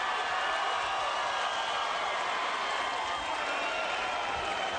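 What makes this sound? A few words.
crowd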